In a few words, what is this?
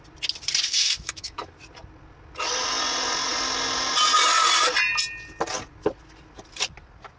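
power drill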